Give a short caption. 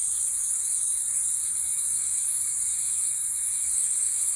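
Small mini jet touch-up spray gun hissing steadily on compressed air as it lays down the first coat of paint on a small repair.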